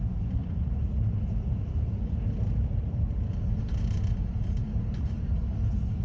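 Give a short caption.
Regional train running at speed, heard from inside the passenger car: a steady low rumble of wheels and running gear on the track.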